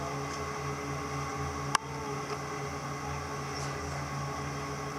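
Boat engine running steadily under way, a low, even hum with a constant pitch, heard from on board. A single sharp click about two seconds in.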